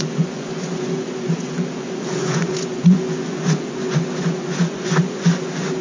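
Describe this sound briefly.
A flying insect buzzing in short, irregular bursts close to the microphone, with scattered light ticks, over a steady low hum.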